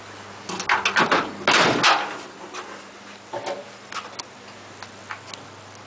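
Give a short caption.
Metal driver's door of a 1967 Nissan Patrol being unlatched and opened.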